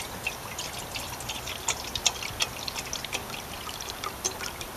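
Water pouring in a steady stream from a glass bottle into a metal cooking pot, splashing and trickling as it fills.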